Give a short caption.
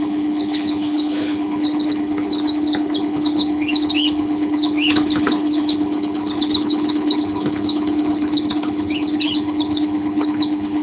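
Baby chicks and a duckling peeping, with many short high peeps in quick runs, over a steady low hum.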